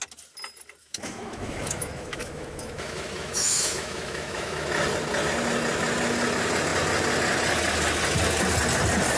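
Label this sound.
truck engine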